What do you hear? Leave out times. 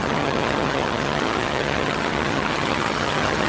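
River rapids rushing around a kayak.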